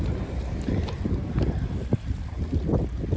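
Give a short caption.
Wind buffeting the microphone: a steady low rumble that rises and falls in gusts.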